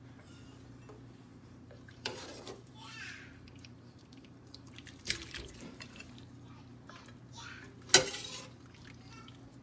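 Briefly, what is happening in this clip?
A metal ladle clinks irregularly against a wok and a stainless steel pot as chicken pieces are scooped out of broth, with broth dripping.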